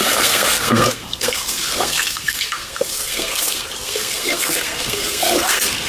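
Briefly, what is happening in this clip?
Kitchen tap running into a stainless steel sink as rice is rinsed in a pot, with the cloudy rinse water poured off into the sink.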